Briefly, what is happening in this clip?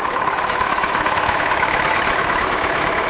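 MTZ-80 tractor's four-cylinder diesel engine idling steadily.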